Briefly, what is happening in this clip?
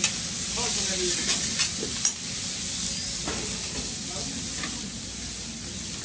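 Meat, shrimp, onions and nopales sizzling steadily on a steel flat-top griddle, while metal spatulas scrape and tap across the plate in scattered sharp clicks and clanks.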